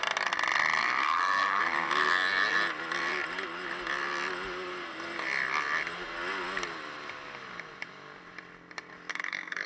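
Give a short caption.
Yamaha WR250F four-stroke single-cylinder enduro motorcycle engine, heard up close while riding hard on a dirt track. Its pitch rises and falls again and again as the rider accelerates, shifts and backs off.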